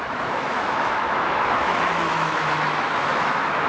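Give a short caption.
Road traffic noise from cars and vans driving on a busy dual carriageway.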